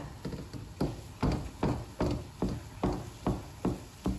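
Wooden spoon knocking against a wok as it stirs and presses down thick semolina halwa paste, in a steady rhythm of about two to three knocks a second.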